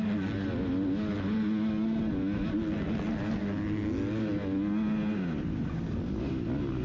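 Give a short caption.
Motocross bike engine heard on board under race load, its pitch climbing and dropping again and again as the rider opens and closes the throttle through the gears and corners.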